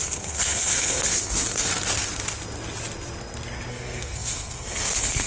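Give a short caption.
Dry leaf litter rustling and crackling in irregular bursts as it is stepped through and disturbed.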